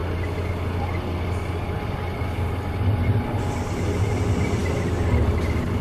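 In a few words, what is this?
diesel engine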